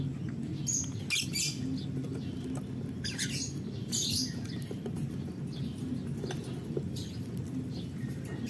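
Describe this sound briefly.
Lovebirds giving short, high-pitched chirps and squeaks at irregular intervals, a few of them sharper and louder, over a steady low background hum.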